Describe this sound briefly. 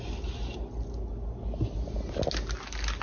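Ziploc plastic freezer bag crinkling and rustling as it is handled and filled with ground meat, in three spells of crackling.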